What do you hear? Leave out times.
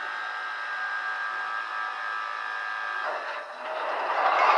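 The sound decoder of a Piko H0-scale V 211 diesel locomotive model plays its engine start-up sound through the model's small loudspeaker. First come a few steady tones.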